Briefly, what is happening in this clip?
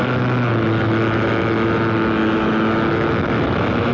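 Engines of small aircraft in flight, more than one running at once at steady speeds.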